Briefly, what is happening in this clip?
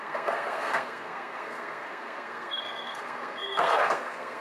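Steady hum of fast-food kitchen equipment.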